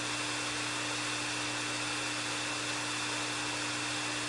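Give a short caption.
Hair dryer running steadily: a constant rush of blown air over a low motor hum, with a thin high whine on top.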